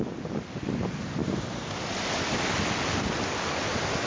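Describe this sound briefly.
Small lake waves washing and breaking over a rocky shoreline in strong wind, with wind buffeting the microphone.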